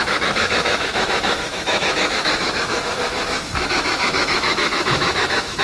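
Spirit box sweeping through radio stations: a steady hiss of static chopped into fast, even pulses, with a short break about every two seconds.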